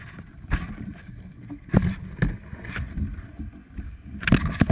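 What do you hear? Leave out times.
Close handling noise on a camera strapped to a cargo bundle: irregular knocks, clicks and rubbing as the nylon webbing strap and its buckle are gripped and pulled, over a low rumble.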